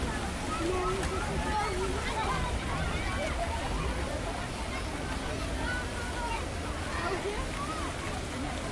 La Villette, Paris, France - Kids playing in the Fountain
Fontaine place de la Rotonde de la Villette, Paris, (Jaurès)
Kids playing in the fountain on a hot summer day.
26 August 2014, ~15:00